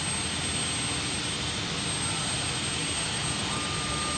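UH-60 Black Hawk's turbine running steadily while the helicopter sits parked with its rotor blades stopped, a smooth jet-like hiss with no rotor beat. A steady whine joins it near the end.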